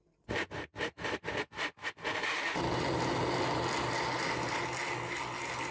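Electric blender grinding boiled hibiscus flowers and water into a paste: a rapid string of short bursts, about six a second, then running steadily for about three and a half seconds before cutting off suddenly.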